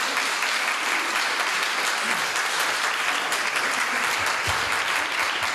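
An audience applauding steadily in a large hall, a dense sustained clapping.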